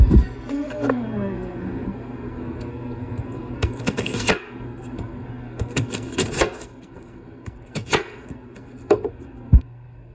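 Household work sounds: a string of sharp knocks, clicks and short clatters over a steady low hum, with a brief falling tone about half a second in and a cluster of clattering knocks around the middle.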